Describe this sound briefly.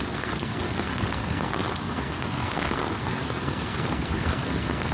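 Heavy rain falling steadily, a dense patter of drops on surfaces with scattered sharper drop ticks.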